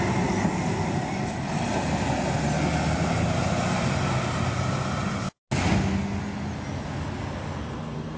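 Diesel intercity coach driving past close and pulling away, its engine running with a steady low drone. After a brief dropout about halfway through, a second coach's diesel engine is heard, fading slightly toward the end.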